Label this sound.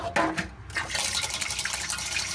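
running water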